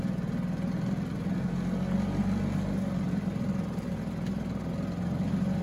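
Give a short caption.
1974 Mercury 4 hp single-cylinder two-stroke outboard running steadily in a test barrel of water.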